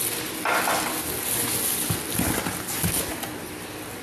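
Light knocks and rustling as small cardboard boxes of green tea are handled and set down in a cardboard carton, with a brief higher sound less than a second in.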